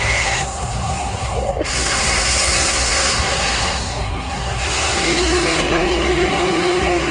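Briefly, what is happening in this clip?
Small electric motors of a remote-control toy excavator whining as its arm and bucket move.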